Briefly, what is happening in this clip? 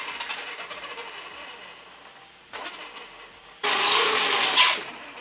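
Brushless electric motor and drivetrain of a 1/8-scale RC buggy revving with its wheels spinning free off the ground.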